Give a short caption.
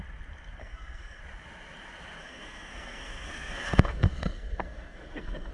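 Sea surf washing and splashing around a person wading in the shallows, heard close to the water.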